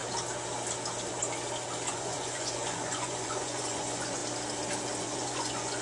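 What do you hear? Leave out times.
Water trickling and splashing steadily in a turtle and catfish tank, likely from a filter or pump return, over a low steady hum, with a few scattered drips or clicks.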